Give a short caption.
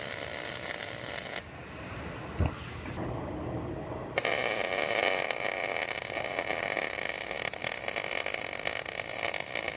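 Wire-feed (MIG) welder laying beads along a steel frame rail seam.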